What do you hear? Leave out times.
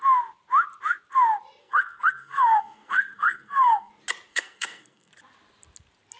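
Indian ringneck parakeet whistling a short repeated phrase.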